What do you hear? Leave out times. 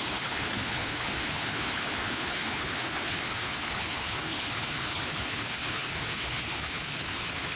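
Waterfall close up, water spraying down over rock ledges and splashing onto stones: a steady, even rush.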